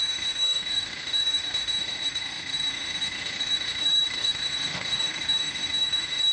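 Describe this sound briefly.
Mechanical wind-up alarm clock's bell ringing continuously with a steady high ring.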